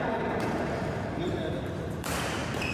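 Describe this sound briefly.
Badminton racket hitting a shuttlecock.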